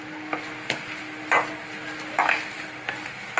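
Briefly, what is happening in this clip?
A hand mixing a mashed potato and vegetable mixture in a stainless steel bowl.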